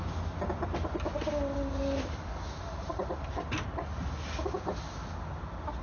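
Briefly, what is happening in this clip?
Chickens clucking in short runs of quick notes.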